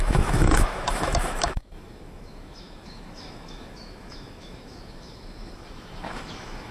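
A loud crackling, rustling burst for about two seconds that stops abruptly. Then woodland birdsong: a quick run of about a dozen short high notes, and a little later a single falling whistle.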